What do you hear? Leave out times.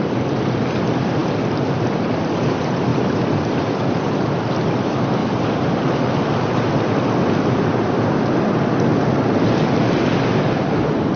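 Steady rush of ocean surf breaking around rocks, with a few brief higher washes of spray.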